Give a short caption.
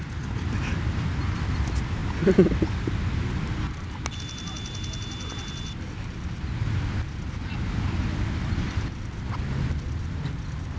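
Outdoor noise on the microphone.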